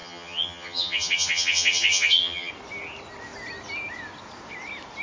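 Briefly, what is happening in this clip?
Common nightingale singing in loud, separate phrases with pauses between them.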